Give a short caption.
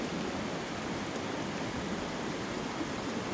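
Small creek's water running, a steady rush.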